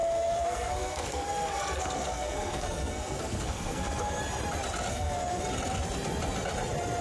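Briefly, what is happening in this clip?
A winch pulling a car up onto a flat-deck trailer: its motor gives a steady whine that wavers slightly in pitch under the load.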